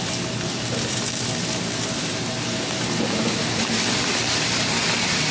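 Food sizzling on a charcoal kettle grill as salmon fillets cook on the grate beside a foil tray of fries: a steady hiss that grows louder about three and a half seconds in.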